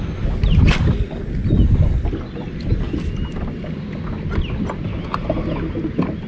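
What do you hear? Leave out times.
Steady wind rumble on the microphone and water lapping around a kayak, with scattered light clicks and knocks of rod and spinning-reel handling.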